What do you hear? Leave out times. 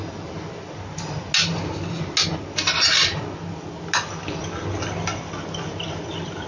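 A handful of light, sharp clicks and taps of a small spoon and a plastic food-colour pot against glass bowls and the stone counter as colour is added to sugar syrup and stirred.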